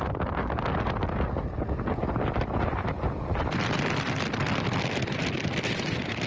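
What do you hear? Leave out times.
Wind rushing and buffeting over the microphone of a rider on a fast-moving electric bike.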